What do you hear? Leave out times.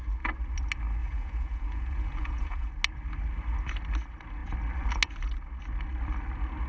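Steady wind and road rumble on a moving camera's microphone, heaviest in the low end.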